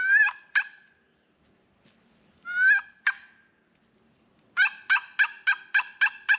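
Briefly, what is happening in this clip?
Turkey call blown by a hunter, imitating hen turkey yelps to draw a gobble from a tom. Two short two-note calls.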